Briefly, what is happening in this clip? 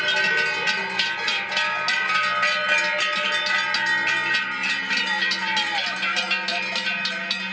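Large cowbells worn by a herd of walking cows clanging without pause, many bells of different pitches ringing over one another as the cattle sway along.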